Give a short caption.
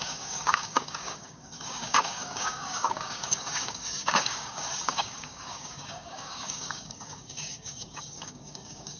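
Hands squeezing and breaking up lumps of wet red sand in a plastic tub of muddy water: wet squelches and gritty crumbling crunches. Faint voice-like calls can be heard in the background.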